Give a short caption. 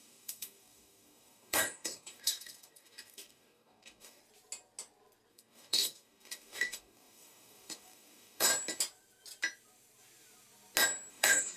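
Hammer blows on a handled hot chisel driven through red-hot iron on the anvil, splitting an eye open rather than punching it.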